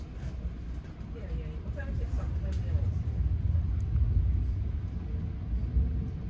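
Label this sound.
train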